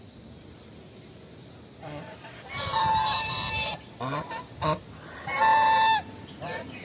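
White domestic geese honking. A long honk comes about three seconds in, then several short calls, then a louder long honk near six seconds and a few short calls near the end.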